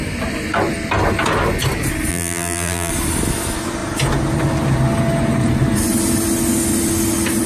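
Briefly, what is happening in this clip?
Roddie Pit Shot directional drill running on its hydraulic drive: a steady mechanical hum whose low part strengthens and eases, broken by several sharp metallic knocks of drill rods and steel fittings.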